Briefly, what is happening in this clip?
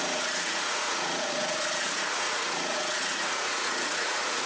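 Proforce 3125 portable generator's small gasoline engine catching on a pull start and settling into a steady run. This is its first test run on a freshly cleaned carburettor and fuel system.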